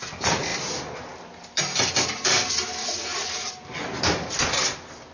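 Electric range oven door opening and a metal baking pan clattering onto the oven's wire rack, with several sharp metal knocks as the door is shut again.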